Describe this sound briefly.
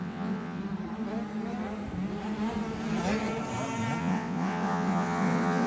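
Several motocross bikes revving and shifting around the track, their overlapping engine notes rising and falling.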